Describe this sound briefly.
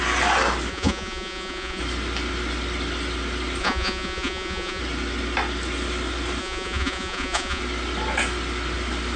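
Aquarium aeration running: air stones bubbling as a steady fizz over a low pump hum. Scattered small clicks and taps come through it.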